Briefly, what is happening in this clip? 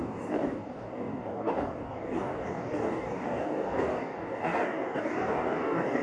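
Electric commuter train running at speed, heard from inside at the front window: a steady rumble with irregular clacks of the wheels over rail joints.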